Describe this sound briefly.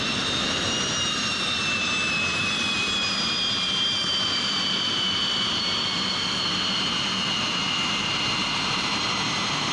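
Jet aircraft engine running close by.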